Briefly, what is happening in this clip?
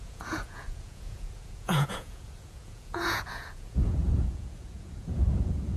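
A dubbing voice actor's breaths and sighs.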